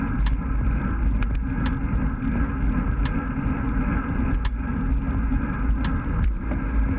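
Wind and road noise on a camera riding on a moving road bike: a loud, steady low rumble with scattered sharp clicks.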